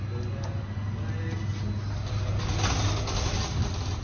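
Cargo lift car humming steadily, with a light click as a floor button is pressed near the start, then the lift doors sliding shut with a louder rushing rumble for about a second and a half, from about halfway through.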